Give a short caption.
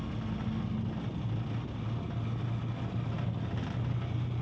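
A moving vehicle's engine running steadily with a low hum, mixed with a continuous rush of tyre and road noise while the vehicle drives up a winding road.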